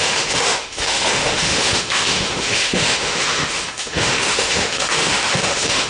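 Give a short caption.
Plastic wrapping of a Topps Match Attax trading-card multipack and its packs being crinkled and torn open by hand.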